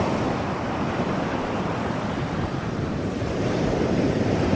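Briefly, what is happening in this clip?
Ocean surf: waves washing in and falling back.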